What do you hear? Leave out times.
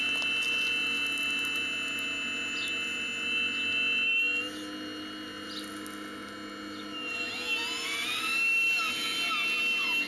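The motors of a radio-controlled model Hitachi Zaxis 870 excavator whine steadily and high-pitched as it digs.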